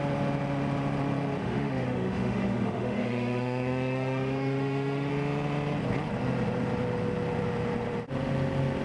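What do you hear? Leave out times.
Suzuki GSX-R750 inline-four engine running under load while riding, its note climbing in pitch and dropping back several times as the throttle is worked and gears change, over steady wind rush.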